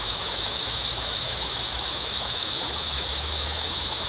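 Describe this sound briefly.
Steady outdoor ambience: an even, high-pitched hiss that does not change.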